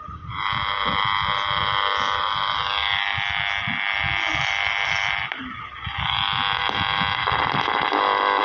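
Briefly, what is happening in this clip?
Zenon Combat TR-089 portable two-band radio being tuned across its dial.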